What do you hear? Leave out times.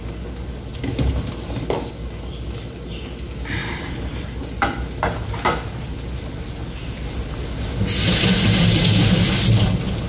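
A pot of turmeric-and-tamarind jamu boils on a gas stove, with sharp clicks and knocks as a spoon is stirred against the stainless steel pot.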